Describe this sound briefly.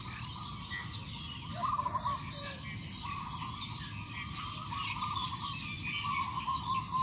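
Several birds chirping and calling among the trees, with many short high chirps and a lower warbling call, over a faint steady background hiss.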